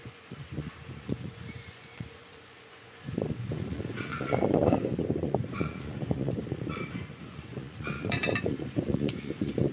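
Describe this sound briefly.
Heavy ceramic bonsai pot being turned by hand on its stand: long, uneven stretches of low rumbling scrape with scattered light clicks.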